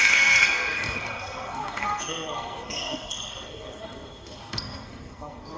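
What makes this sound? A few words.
scoreboard horn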